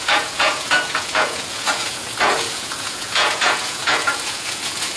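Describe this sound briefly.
Fried rice sizzling on a hot Blackstone steel flat-top griddle while metal spatulas stir and chop it, clacking and scraping on the cooktop.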